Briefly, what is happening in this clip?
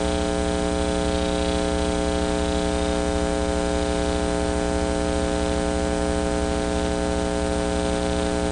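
Steady electrical mains hum with a faint hiss and no other sound; the parade itself is not heard.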